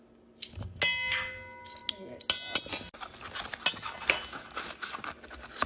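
A metal measuring spoon strikes the stainless steel mixing bowl twice, about a second and a half apart, and the bowl rings on after each strike. It is followed by a busy run of scraping and small clicks from stirring the dry ingredients in the bowl.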